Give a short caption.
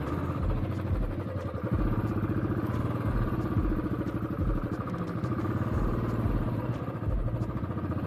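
Royal Enfield Classic 350's single-cylinder engine running steadily as the motorcycle rides along a dirt track, heard from on the bike.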